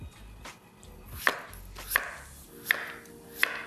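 Chef's knife slicing butternut squash on a wooden cutting board: four evenly spaced knife strokes, one about every 0.7 s, in the second half.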